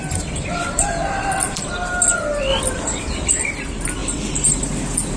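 A rooster crowing once, a long call that falls away at its end, with a few sharp clicks around it.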